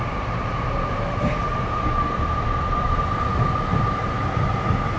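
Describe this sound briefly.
Tokyu 5050 series electric train heard from inside a car while running: a steady rumble of wheels on track with a steady high whine from the traction motors and inverter, slowly getting louder. The air conditioning is running.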